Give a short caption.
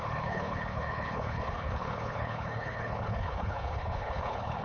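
Radio-controlled model excavator working in the dirt: a steady engine-like drone under a thin whine that comes and goes as its motors move the arm.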